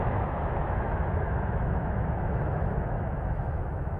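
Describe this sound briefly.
Airbus A350-1000's Rolls-Royce Trent XWB-97 jet engines at takeoff thrust as the airliner climbs away: a steady jet noise that slowly fades and grows duller.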